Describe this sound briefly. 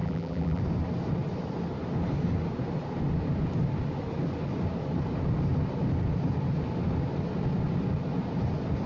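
Cabin noise of a Volkswagen Jetta 1.4 TSI (turbocharged four-cylinder) at about 200 km/h: a loud, steady low drone of engine, tyre and wind noise as the car pulls slowly faster in sixth gear near top speed.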